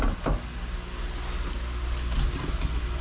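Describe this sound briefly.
Hands rummaging among the wiring and connectors under a car's dashboard, feeling for the ignition switch.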